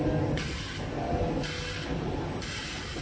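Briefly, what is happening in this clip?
Bodor laser cutter engraving leather.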